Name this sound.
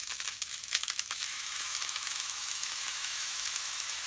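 sizzling food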